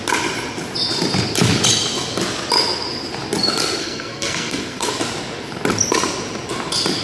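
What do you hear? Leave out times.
Pickleball rally.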